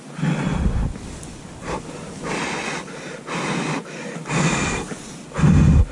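A man eating hot sukiyaki udon noodles: a series of short breathy blows and slurps, the loudest near the end.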